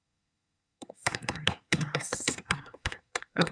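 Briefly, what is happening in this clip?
Rapid clicks of typing on a computer keyboard, heard over a video-call connection.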